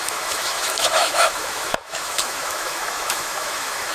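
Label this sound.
knife chopping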